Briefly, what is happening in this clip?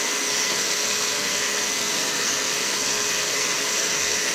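Hakko FR-810B hot air rework station's blower running steadily.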